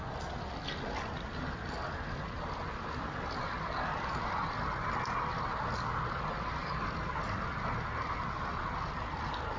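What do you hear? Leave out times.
Steady rushing noise of riding a bicycle along a paved path.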